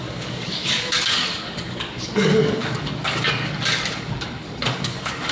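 Knocks and metallic clanks of shoes on the rungs of an aluminium ladder as someone climbs it, in a few separate clusters, with some talk in the background.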